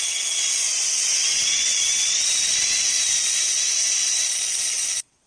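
Vorwerk Kobold VK135 vacuum cleaner running on full power: a steady rush of air under a high motor whine that wavers slightly in pitch. It cuts off suddenly about five seconds in.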